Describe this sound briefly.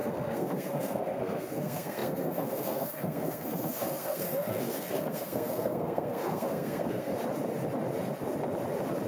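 Passenger train cars rolling along the track, heard from aboard the train: a loud, steady rumble of steel wheels on the rails.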